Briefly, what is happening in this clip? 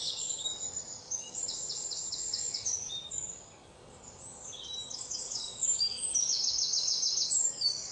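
Birds singing: many overlapping high chirps, short downward-sweeping calls and rapid trills, over a faint steady hiss.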